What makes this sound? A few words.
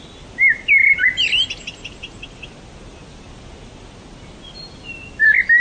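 songbird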